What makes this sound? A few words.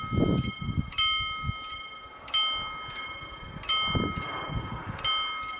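level crossing bell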